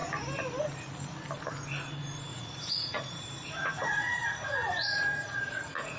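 Birds calling in the background, with short chirps throughout and one long drawn-out call from about four seconds in that lasts around two seconds. A wooden spatula knocks sharply against the steel frying pan twice.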